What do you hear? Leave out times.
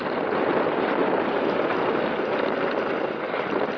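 Scott E-Genius e-mountain bike descending a rough dirt trail: tyres rumbling and crunching over dirt and loose debris, with the bike rattling and knocking over bumps, heard from a camera mounted on the front fork.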